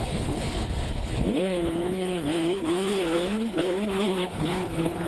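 85cc two-stroke motocross bike engine heard from the rider's helmet, with wind rush at first. About one and a half seconds in, the engine revs up sharply and holds at high revs, its pitch wavering as the throttle is worked along the track.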